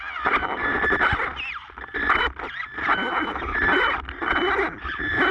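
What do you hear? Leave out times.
An HPI Savage Flux RC monster truck's brushless electric drivetrain whining and buzzing under throttle as it crawls over rocks.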